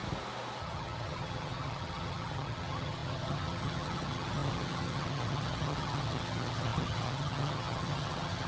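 Old Sears high-velocity fan with aluminum blades and a shaded-pole motor running, giving a steady low hum and rush of air. Its airflow buffets the microphone in irregular low thumps.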